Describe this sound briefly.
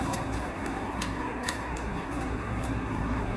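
Wooden chopsticks clicking and tapping against a plate and the food as a slice of gimbap is picked up.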